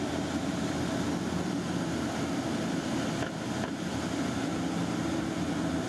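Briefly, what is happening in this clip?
Scania 94D street-sweeper truck at work: its diesel engine running and its rotating wire gutter brushes scraping dust off the asphalt, in a steady, loud, unchanging noise.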